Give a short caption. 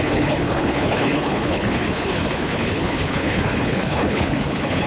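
Freight train's loaded flatcars rolling past: a loud, steady rumble and clatter of steel wheels on the rails.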